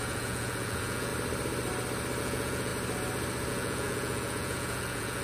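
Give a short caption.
BMW X5 E70 4.8i's V8 engine idling steadily with the air conditioning compressor running, during an R-134a refrigerant charge.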